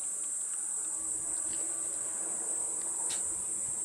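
A steady high-pitched insect chorus keeps buzzing without a break.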